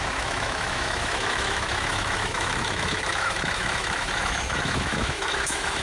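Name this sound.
truck horn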